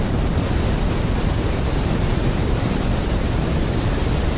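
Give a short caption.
A steady chorus of night insects, crickets or katydids, trilling high over the constant hiss and low rumble of a trail camera's microphone.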